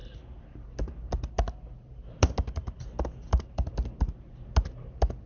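Keystrokes on a computer keyboard: irregular clicks of a short phrase being typed, sparse at first and coming faster from about half a second in.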